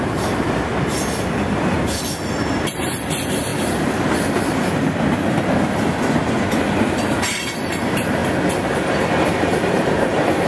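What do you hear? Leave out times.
Mixed freight cars of a long manifest train rolling steadily past at close range: continuous rumble and rattle of steel wheels on rail.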